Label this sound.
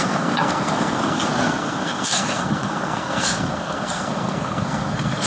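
truck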